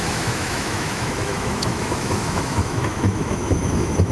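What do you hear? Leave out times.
Siemens Combino tram approaching and passing close by: a steady electric drive hum with several held tones, swelling into an uneven rumble and clatter of wheels on rail as it goes past.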